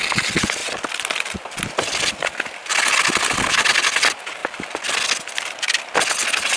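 Wet sandpaper on a sanding pad rubbing across a plastic taillight lens, sanding off the yellowed oxidation. It makes a scratchy hiss in separate strokes of a second or so, with small clicks.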